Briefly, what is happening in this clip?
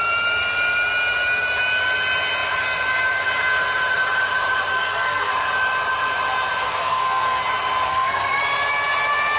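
Lab rotor–stator homogenizer's electric motor and high-speed dispersing head running in a beaker of liquid, whipping it into a white emulsion.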